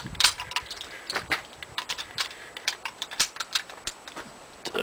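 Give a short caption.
Irregular metallic clicks and rattles of .30-06 cartridges being handled and loaded into the action of a 1903 Springfield rifle.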